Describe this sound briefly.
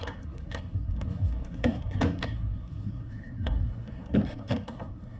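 Irregular plastic clicks and taps from a plastic trim tool prying out the push-in fasteners under a tail light.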